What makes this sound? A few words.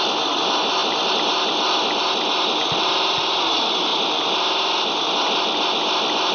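RC car motor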